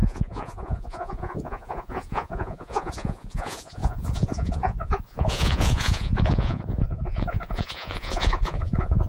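Pet ferrets playing and scuffling, with their soft clucking 'dook' sounds and pattering on the rug, mixed with bumps and rustles of the phone being handled. The handling noise is loudest about five and a half seconds in and again near the end.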